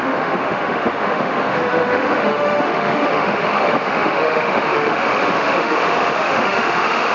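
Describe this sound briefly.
East Midlands Trains InterCity 125 (HST) set's Mark 3 coaches rolling past at close range: a steady, loud rush of wheels on rails with some clickety-clack.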